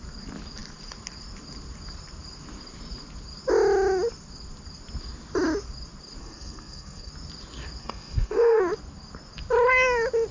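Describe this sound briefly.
Kittens meowing: about ten short, high-pitched meows, some coming in quick runs of two or three.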